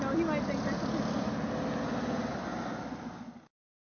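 A 1972 Volkswagen bus's air-cooled flat-four engine running as the van approaches, with people's voices calling out over it. The sound fades out to silence near the end.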